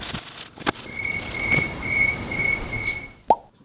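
A faint, thin high tone held for about two seconds, then a single short pop with a quick upward blip about three and a half seconds in.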